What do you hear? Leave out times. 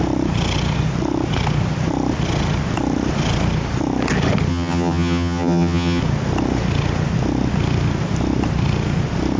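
Domestic cat purring close up.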